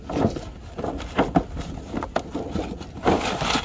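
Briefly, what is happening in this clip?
A toy's cardboard gift box being opened by hand: irregular rustling and crackling of packaging.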